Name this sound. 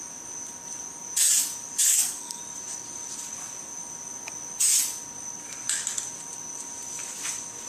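spray can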